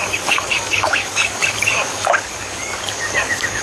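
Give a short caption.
Wild animal calls: many short, high chirps and quick sweeping notes scattered throughout, over a steady high whine.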